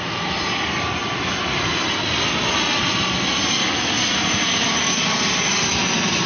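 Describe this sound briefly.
A low-flying airplane passing overhead: a steady engine noise that grows steadily louder.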